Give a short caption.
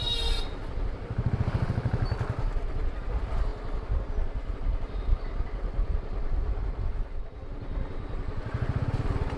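Motorcycle engine running steadily while riding through street traffic.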